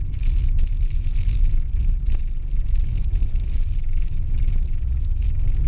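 Car driving on a rough unpaved dirt road, heard from inside the cabin: a steady low rumble of engine and tyres, with scattered small knocks and rattles from the bumpy surface.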